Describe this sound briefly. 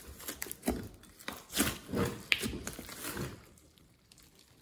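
Hands kneading, squeezing and stretching a large glossy slime: dense, irregular sticky squishing with crackling and little pops as the slime pulls apart and folds.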